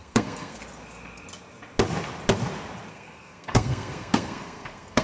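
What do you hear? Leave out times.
Aerial firework shells bursting overhead: eleven sharp booms at uneven intervals, some in quick pairs, each trailing off in a rolling echo.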